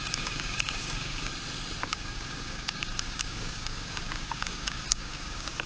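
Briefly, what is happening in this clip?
Motorcycle riding at steady speed on a rain-soaked road: the engine runs evenly under a steady hiss of wet tyres and rain, with scattered sharp ticks of raindrops hitting the camera.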